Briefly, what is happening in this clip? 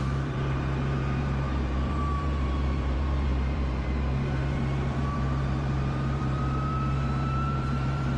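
John Deere 60G compact excavator running steadily while its Baumalight brush mulcher head spins with a high whine. The whine sags and recovers each time the head bites into brush.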